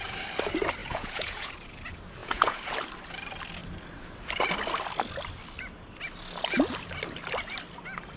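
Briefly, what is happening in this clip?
A dense chorus of seabirds calling over one another: many short, arched, honking cries overlapping continuously, over a low steady background rumble.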